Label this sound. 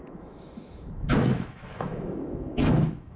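revolver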